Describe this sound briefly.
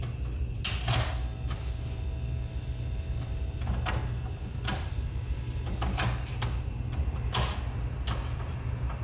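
Sharp clicks from a Marantz DV4200 DVD player's front-panel buttons and jammed disc-tray mechanism as the open button is tried.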